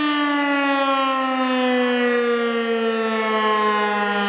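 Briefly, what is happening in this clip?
E57 electric rotary siren sounding a fire-brigade call-out alarm. Its tone falls as the rotor winds down.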